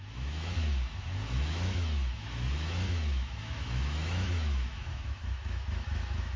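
Motorcycle engine revved in four blips a little over a second apart, then running more unevenly near the end before it cuts off suddenly.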